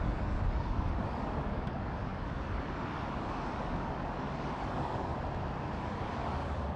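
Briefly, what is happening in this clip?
Road traffic passing on a highway: a steady rumble of cars and trucks.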